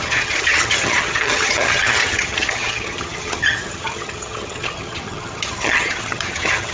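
Live crabs scrabbling in a plastic basin, their legs and claws making a soft crackle and scattered clicks against the plastic. A brief high squeak about three and a half seconds in.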